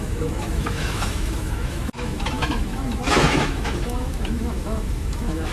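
Busy restaurant background: distant chatter over a steady hiss. A short loud rush of noise comes about halfway through.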